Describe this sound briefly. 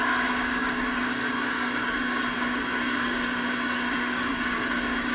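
Motorcycle engine running at steady highway cruising speed, heard from a camera mounted on the bike, with constant wind and road rush.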